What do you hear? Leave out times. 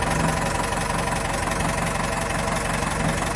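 Four-cylinder inboard marine diesel engine idling with a steady, even purr, running smoothly on its freshly rebuilt water pump.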